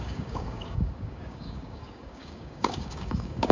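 A few sharp knocks on an outdoor hard tennis court in the last second or so, over low steady background noise.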